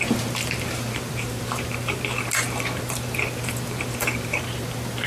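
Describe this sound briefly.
Close-up chewing and biting of cheesy spaghetti and garlic bread: irregular wet mouth sounds and small clicks.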